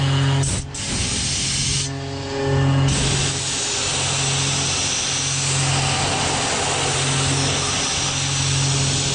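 Tormach 770M CNC mill's spindle running a three-flute end mill through 6061 aluminum: a steady hum under a broad hiss of cutting. The hiss dips about half a second in and thins out between about one and a half and two and a half seconds in, then runs steadily again.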